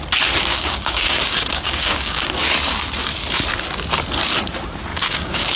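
Footsteps crunching and rustling through dry fallen autumn leaves, in uneven bursts.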